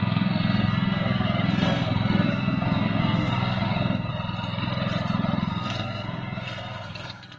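Small engine of a walk-behind flail-shaft grass cutter running steadily while it mows grass, with some clatter from the cutting shaft. The sound fades out near the end.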